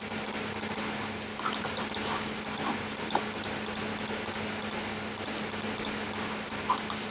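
Quick, uneven clusters of small sharp clicks from computer keyboard and mouse use, over a faint steady electrical hum.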